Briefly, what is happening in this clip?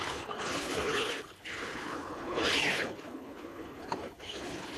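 Muddy water splashing and churning as a radio-controlled 4x4 mud truck drives through it, in irregular surges.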